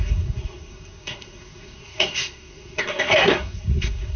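Metal grill tongs clicking and clinking against a metal saucepan and the kettle grill's grate: a few single clicks, then a quick cluster of ringing clinks about three seconds in.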